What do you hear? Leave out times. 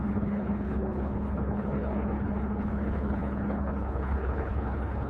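John Deere 544G wheel loader's diesel engine running steadily while the machine moves a bucket of dirt.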